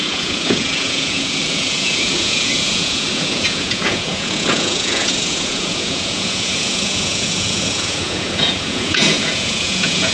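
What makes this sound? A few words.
metal hardware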